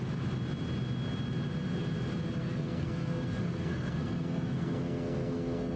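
ATR 42-600 turboprop engines and propellers at low taxi power, heard inside the cabin as a steady low drone with a faint, thin high whine over it.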